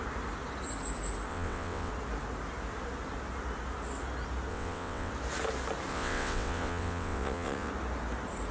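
Insects buzzing in a steady background hum, with a few short high chirps and two brief clusters of clicks about six and seven and a half seconds in.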